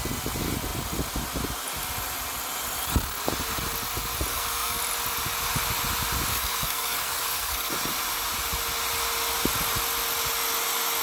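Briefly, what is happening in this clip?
Craftsman 8-amp corded drill boring up into the ceiling, running steadily at one pitch, stopping for a moment, starting again and winding down.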